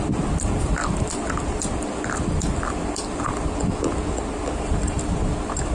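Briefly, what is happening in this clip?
Close-up biting and chewing of a crunchy brown stick snack, heard as sharp, irregular crackles and crunches.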